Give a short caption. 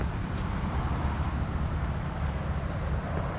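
Steady outdoor background noise: an even low rumble with hiss above it, and no distinct events.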